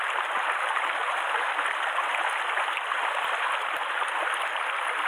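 Steady rushing water of a mountain stream, mixed with rain falling on the water, with a few faint taps.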